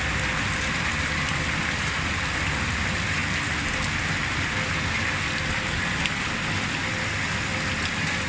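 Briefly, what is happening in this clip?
Heavy rain pouring steadily onto a flooded street, a dense hiss of drops on standing water.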